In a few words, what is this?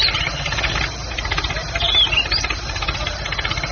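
tractor engine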